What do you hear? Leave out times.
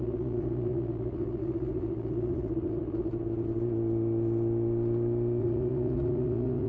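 Exhaust note of a 2023 Kawasaki Ninja ZX-6R's inline-four engine through a Leo Vince exhaust while riding. The engine's pitch climbs slowly.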